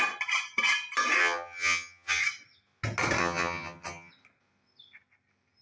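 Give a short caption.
A metal spoon scraping and knocking against a metal cooking pot and pan as boiled rice and chicken masala are spooned in layers into the pot. The clinks and scrapes come in quick runs of many strokes, broken by short pauses.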